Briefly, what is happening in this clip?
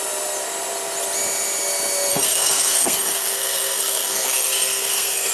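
Drill spinning a mixing paddle through thick, settled paint.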